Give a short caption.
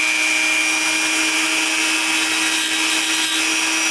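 Dremel rotary tool running with a steady whine while its small abrasive wheel grinds the steel extractor of a 6.5 Grendel rifle bolt, reshaping it because the extractor is hanging up. The pitch creeps slowly upward.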